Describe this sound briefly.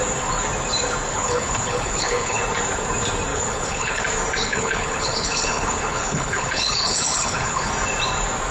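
Forest ambience: a steady high-pitched insect drone with many short bird chirps and calls scattered over it.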